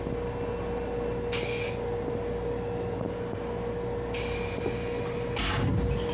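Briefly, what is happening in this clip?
Inside the restroom of an M7 electric railcar: a steady hum with a low rumble, broken by a few knocks and rattles.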